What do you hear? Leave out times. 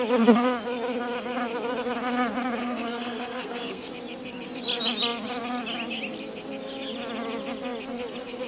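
Many honeybees buzzing together in a steady, pulsing drone, with a high, fast, even trill above it. A few short chirps rise out of it late on.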